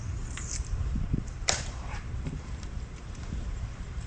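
Low wind rumble on the microphone, with one sharp swishing click a little under two seconds in and a few fainter ticks around it.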